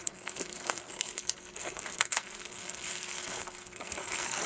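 Pink plastic bubble wrap crinkling and crackling as it is pulled open and unwrapped by hand, with many small sharp crackles; it grows louder and busier near the end.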